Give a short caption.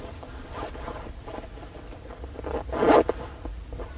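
A zipper being pulled.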